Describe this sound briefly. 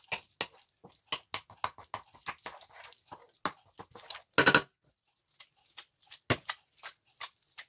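Wooden spoon stirring cooked pasta into a thick, sticky sauce in a wok.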